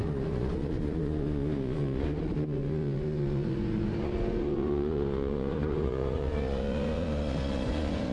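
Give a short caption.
Yamaha MT-10's crossplane inline-four running through a LeoVince decat exhaust.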